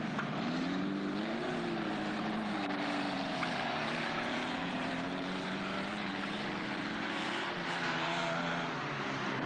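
Stock car engines racing on a dirt track, revving up and down as the cars pass, over a constant loud wash of engine noise.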